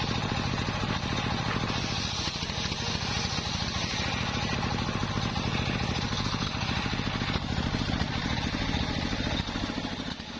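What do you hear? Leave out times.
A stationary engine runs steadily, driving a large circular saw blade that rips wooden boards.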